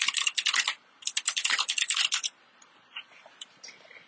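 Computer keyboard typing: two quick runs of key clicks as a short terminal command is typed, stopping about two and a half seconds in, followed by a few faint ticks.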